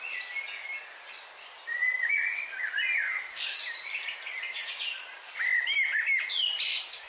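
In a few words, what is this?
bird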